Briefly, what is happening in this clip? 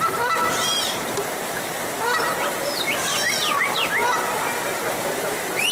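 Several birds calling: many short chirps and whistles scattered throughout.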